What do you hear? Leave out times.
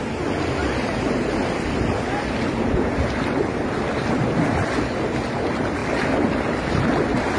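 Floodwater from a cloudburst flowing in a broad sheet over the ground, a steady noisy wash of moving water.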